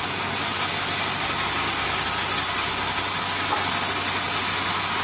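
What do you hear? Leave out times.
Band sawmill running with a steady machine drone, its drive and band blade turning continuously.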